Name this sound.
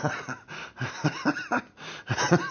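laughter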